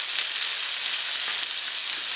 Frying potatoes in a wood burning stove in the farm. São Sebastião da Grama - SP, Brasil - Frying potatoes in a wood burning stove in the farm
Fryng potatoes in the farm. ...Maybe this sound will be usefull for some artistic purpouse, i suppose... Enjoy!
São Paulo, Região Sudeste, Brasil, 16 April 2022